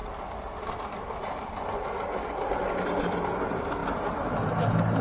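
O gauge model two-car diesel multiple unit running along garden railway track, its motor and wheels making a steady rumble with faint ticks over the rail joints, growing louder as it approaches.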